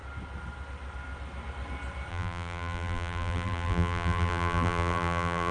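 Vossloh G 2000 BB diesel-hydraulic locomotive approaching and passing close by. Its engine runs with a low, even throb and a steady whine, growing louder throughout and loudest near the end as it goes past.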